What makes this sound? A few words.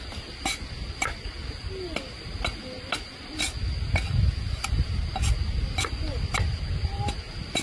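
knocking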